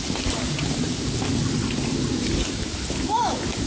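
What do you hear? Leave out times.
Footsteps and a dog's paws on a concrete sidewalk during a leashed walk, with scattered light clicks over a low rumble.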